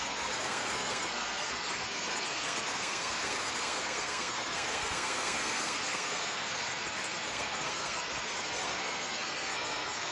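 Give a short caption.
Heavy rain pouring onto wet paving, a dense crackling patter.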